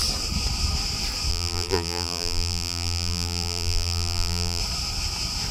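Steady high-pitched insect chorus in a summer pine forest, with a single sharp click about two seconds in.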